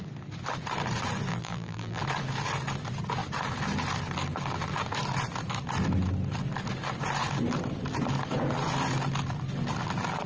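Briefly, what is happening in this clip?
Hands sifting and crumbling clumps of dry, gritty concrete mix: a continuous gritty crunching and crackling of breaking lumps and falling grit, with frequent small sharp crackles.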